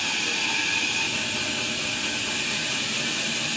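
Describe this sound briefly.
Large band sawmill blade running and cutting lengthwise through a big log, a steady hissing noise.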